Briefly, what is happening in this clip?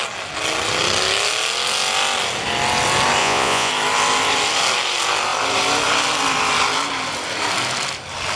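Demolition derby cars' engines revving hard, rising and falling in pitch over and over, several at once.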